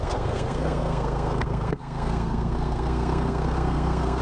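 Small motorcycle engine running steadily under way on a rough off-road track, with a sharp knock about two seconds in.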